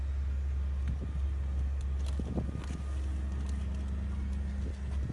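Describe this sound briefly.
A steady low mechanical hum, with scattered light knocks and taps.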